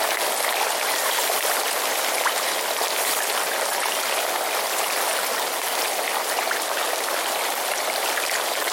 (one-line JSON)
{"title": "Ottawa River, Gatineau, QC, Canada - Ottawa River, end of winter", "date": "2016-04-05 10:00:00", "description": "Ottawa River with many ice crystals sloshing about along the shore. Also robins and other birds singing. Zoom H2n with highpass filter post-processing.", "latitude": "45.41", "longitude": "-75.77", "altitude": "56", "timezone": "America/Toronto"}